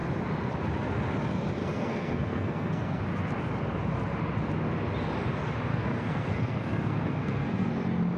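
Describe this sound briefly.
Steady road traffic noise from cars and other vehicles going past on a busy street.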